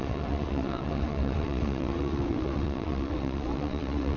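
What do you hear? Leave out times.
Western Railway suburban electric local train running along the platform: a steady rumble of wheels and motors.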